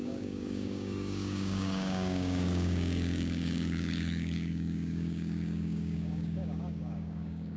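Light propeller aircraft going past with its engine note falling in pitch, loudest about three seconds in, over a steady low engine hum that runs throughout.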